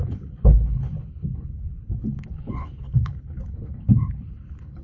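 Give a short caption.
Water lapping and knocking against the hull of a small open fishing boat.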